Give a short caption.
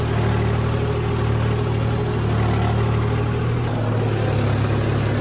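Tractor engine running steadily at idle.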